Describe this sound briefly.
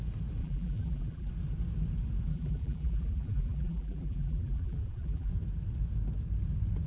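Steady low rumble of a car driving on a wet road, heard from inside the cabin: tyre and engine noise.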